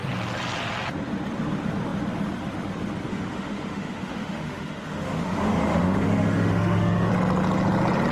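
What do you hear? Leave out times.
Engines of several classic custom cars and hot rods passing in turn on a street, one after another, each running with a deep rumble and picking up revs with a rising pitch as it pulls away. The sound changes abruptly a few times where one car gives way to the next.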